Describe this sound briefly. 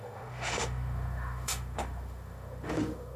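Patterned glass bowls handled on a table: a series of light knocks and bright clinks as they are touched and set down, over a low steady hum.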